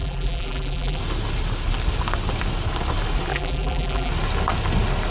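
Small pickup truck driving slowly up a dirt road and approaching: a low engine and tyre rumble growing steadily louder as it nears, with scattered small ticks and one sharp click near the end.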